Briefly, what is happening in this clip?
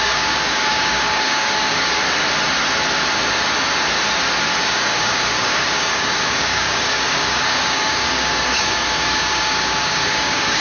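Sawmill band saw headrig cutting a log of Japanese kalapanax (sen): a steady, dense hiss of the blade running through the wood.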